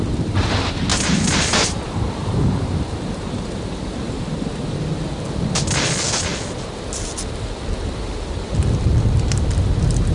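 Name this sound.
thunderstorm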